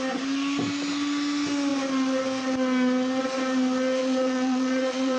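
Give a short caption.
Electric orbital sheet sander running steadily on a pine (palochina) board.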